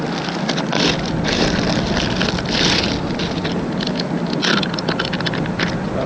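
Plastic bait packet and a clear plastic bag crinkling and rustling as they are handled, with a few sharp clicks and knocks, the loudest about a second in and again about four and a half seconds in.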